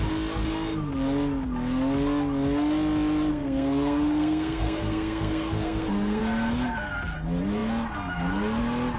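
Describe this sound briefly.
BMW E36 drift car's engine revving up and down again and again as it slides around a skid pad, with its tyres squealing.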